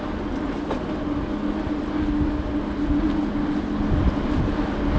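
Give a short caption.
A bicycle riding along on pavement: a steady tyre hum that creeps slightly higher in pitch as the bike goes, over wind buffeting the microphone in irregular low gusts.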